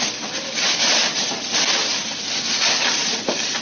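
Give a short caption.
Hands rustling crinkly packaging while unwrapping an item from a box: a run of irregular crackles.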